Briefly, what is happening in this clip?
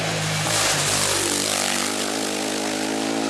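Steyr-Puch TR II hillclimb car's two-cylinder boxer engine, fitted with KTM LC4 valve gear, running hard as the car passes close by and pulls away.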